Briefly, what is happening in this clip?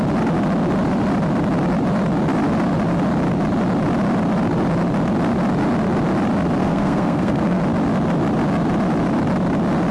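Boeing 737-800's CFM56-7B jet engines and airflow heard inside the passenger cabin during the climb-out after takeoff: a loud, steady, deep rushing drone that does not change.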